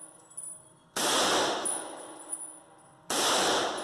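Two rifle shots from an M1 Garand, about two seconds apart, each echoing off the walls of an indoor range and trailing a long decay. A faint high metallic ringing follows each shot.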